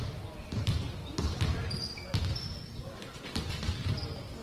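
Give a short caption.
Basketballs bouncing on a hardwood gym floor, irregular knocks and thuds echoing in a large gym during shooting practice, with short high sneaker squeaks.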